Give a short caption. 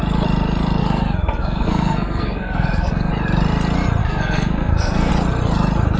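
Hero Splendor motorcycle's single-cylinder four-stroke engine running steadily at low speed as it is ridden over grass and mud.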